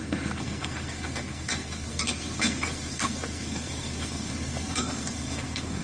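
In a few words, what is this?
kitchen utensils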